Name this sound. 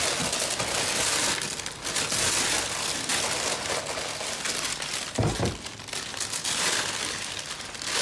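paper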